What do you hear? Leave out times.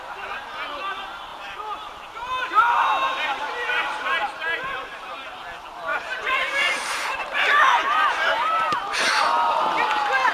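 Indistinct men's voices of footballers and spectators shouting and calling over one another.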